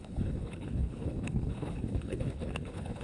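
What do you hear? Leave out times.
Mountain bike descending a rough dirt trail at speed, heard from a camera on the rider: a continuous loud rumble of wind buffeting the microphone, mixed with the tyres and frame rattling over bumps and ruts.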